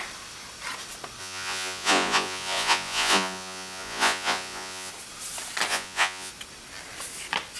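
Scattered light knocks, clicks and scrapes of books and boards being handled and shifted on a shelf, about ten short sharp sounds with pauses between them.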